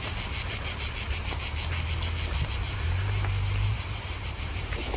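Chorus of cicadas: a steady high-pitched shrilling with a fast, even pulse.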